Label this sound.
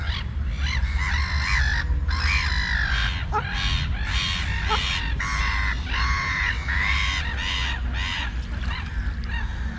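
waterfowl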